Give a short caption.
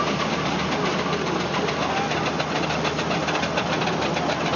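Steam traction engines working under load hauling a timber trailer: a fast, even chuff of exhaust beats with the hiss of steam.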